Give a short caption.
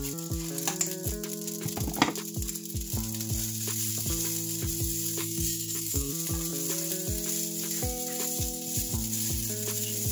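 Leftover rice frying in garlic oil in a pan, sizzling steadily as it is stirred and tossed with a wooden spatula.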